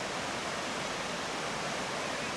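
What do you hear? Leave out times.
Krka River waterfall rushing: a loud, steady, unbroken roar of falling water.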